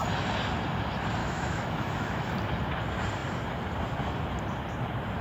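Diesel locomotive running at a distance, a steady low rumble that slowly fades, with a few faint clicks near the start.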